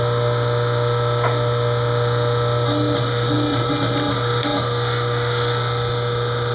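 Steady low hum from the pull-test rig while a weathered 1-inch Spectra webbing sling takes rising load. In the second half, a few short low squeaks and faint ticks come from the webbing and hardware tightening under tension.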